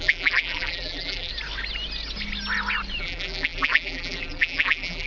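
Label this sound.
birds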